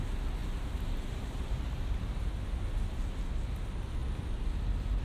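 Rainy city street ambience: a steady hiss of rain and of traffic on the wet road, over a low traffic rumble that grows louder near the end.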